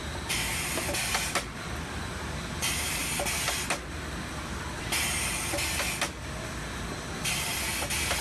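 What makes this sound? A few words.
deboning machine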